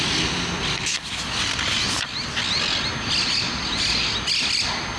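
Paperback book pages being handled and flipped, with two sharp knocks about one and two seconds in, over steady low background noise. Birds chirp faintly in the background from about halfway.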